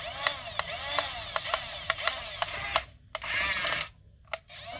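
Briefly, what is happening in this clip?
Small electric motors and plastic gearboxes of a toy RC tank whirring, spinning up and down in short runs as the remote's sticks are worked.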